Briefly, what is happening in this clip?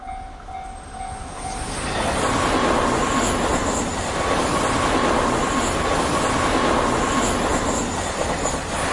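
Japanese railroad crossing bell ringing in a quick, even, repeating rhythm.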